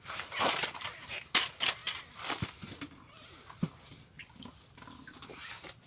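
A whitefish being hauled up through an ice-fishing hole: rustling of clothes and fishing line as the rod is lifted, with a few sharp clicks and knocks about one and a half to two seconds in, then quieter handling noises as the fish comes out onto the ice.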